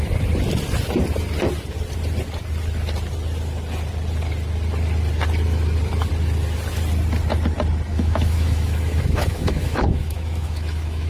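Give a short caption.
Kia Sportage turbo diesel engine idling steadily, with a few sharp clicks and knocks as the door is handled and opened.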